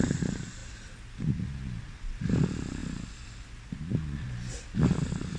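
A sleeping baby's soft snoring: about five quiet, low breaths, a little over a second apart.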